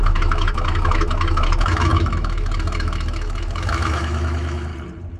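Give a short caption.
1968 Oldsmobile 442's 400 cubic-inch V8 running through its dual exhaust.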